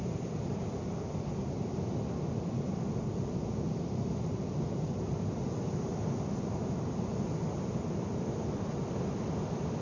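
Heavy storm surf breaking on rocks offshore: a steady, deep rumble with no single wave crash standing out.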